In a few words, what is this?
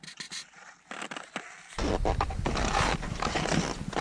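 footsteps in snow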